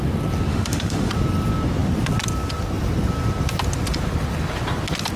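Roller ski wheels rumbling steadily on asphalt, with sharp irregular clicks of ski pole tips striking the pavement.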